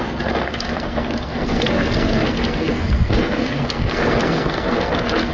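Mountain bike rolling along a dirt and gravel trail: steady rushing of tyres and wind over the rider-mounted camera's microphone, broken by frequent short clicks and rattles as the bike runs over stones and bumps.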